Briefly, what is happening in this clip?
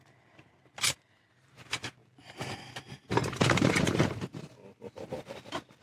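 Boiled crawfish, corn and potatoes spilling out of a stainless steel boil basket onto a newspaper-covered table: a few knocks of the metal basket.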